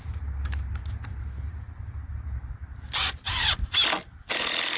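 Cordless Makita impact driver driving a long structural screw into a wooden joist: two short bursts a little after three seconds in, then running steadily from about four and a half seconds.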